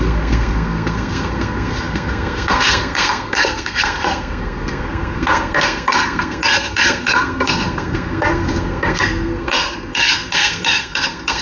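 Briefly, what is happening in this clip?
Spoon clinking and scraping against glass dessert bowls in irregular runs of quick sharp clicks, with short pauses between runs.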